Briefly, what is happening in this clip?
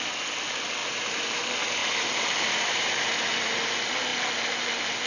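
Omega B2500 2-horsepower commercial blender running at high speed, blending a thick smoothie of coconut, apricot and frozen banana.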